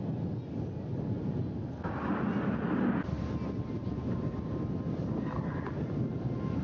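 Jet noise from Red Arrows BAE Hawk T1 trainers, each powered by an Adour turbofan, flying past with smoke on. The noise is a steady rush that swells for about a second a little after one and a half seconds in.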